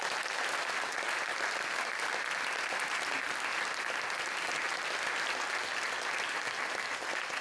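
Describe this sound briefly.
Theatre audience applauding.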